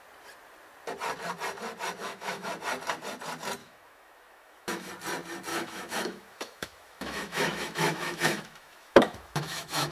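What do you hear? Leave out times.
Hand saw cutting through a wooden frame board, in quick back-and-forth strokes.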